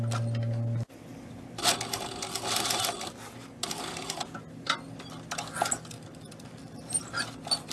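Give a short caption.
Industrial cylinder-bed sewing machine stitching a zipper into a leather bag: its motor hums steadily with scattered clicks.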